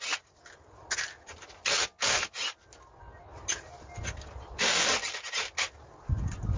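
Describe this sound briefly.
Cordless impact wrench run in several short bursts on the car's wheel lug nuts.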